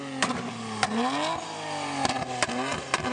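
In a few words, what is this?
car exhaust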